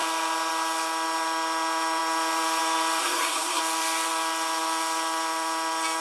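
Pressure washer running at a steady pitch, a constant buzzing drone.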